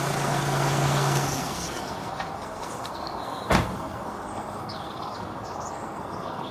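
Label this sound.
van engine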